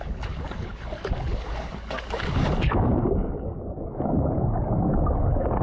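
Wind and splashing water on the microphone at the surface. About halfway through the sound turns abruptly muffled and dull as the microphone goes under water, leaving a low underwater rush.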